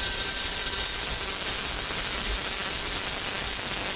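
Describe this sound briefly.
Milling machine spindle running a single-point high-speed steel cutter through brass as it cuts the teeth of a clock mainspring ratchet, a steady machining whine and hiss.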